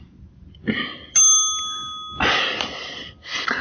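A single bright bell-like ding about one and a half seconds in, ringing for about a second as it fades, followed by a breathy sigh.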